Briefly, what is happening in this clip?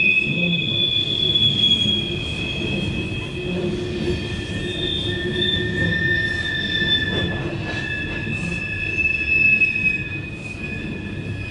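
Loaded CSX coal train rolling past, its steel wheels squealing against the rails in several long, high-pitched tones that come and go and overlap, over the steady rumble of the cars. The squeal comes from the wheel flanges grinding as the train takes the curve from track 2 onto the west leg.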